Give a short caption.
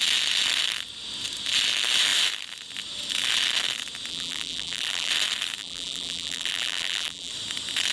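TIG welding arc on brass.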